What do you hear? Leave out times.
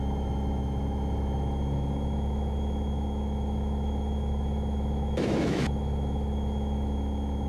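Piper PA-28's single piston engine droning steadily in the cockpit.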